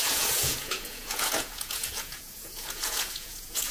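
Thin plastic bag crinkling and rustling as it is pulled open by hand, loudest in the first second, then softer, scattered crackles.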